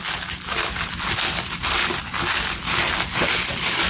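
Clear plastic zip bags of diamond-painting drills crinkling as hands handle them and open them: a quick, uneven run of crackles.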